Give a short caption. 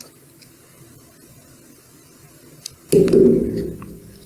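Small clicks and handling noises from a slipjoint pocket knife being tightened and put back together.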